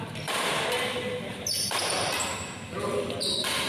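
Badminton rally in an echoing hall: a racket strikes the shuttlecock three times, about half a second, two seconds and three and a half seconds in, with shoes squeaking on the court floor between the hits.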